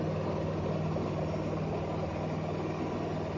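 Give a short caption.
Boat engine running under way.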